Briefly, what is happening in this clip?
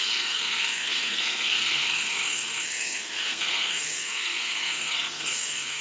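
McCulloch MC1375 steam cleaner with its nozzle head removed, jetting pure steam against a seatbelt so that it blows through the webbing: a steady, loud hiss.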